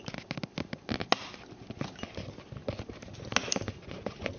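Irregular clicks and light knocks of a Xiaomi electric scooter's brake lever and its housing being handled and fitted by hand, with two sharper clicks about a second and a half and three and a half seconds in.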